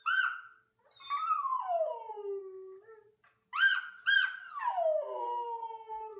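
Golden retriever howling: two long howls that slide down in pitch, each coming right after a pair of short high calls.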